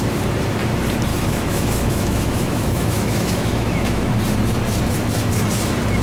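A butcher's knife slicing and scraping under the surface fat of a wagyu beef knuckle in a series of short, soft strokes, the blade peeling the fat layer away from the meat. A steady low hum runs underneath.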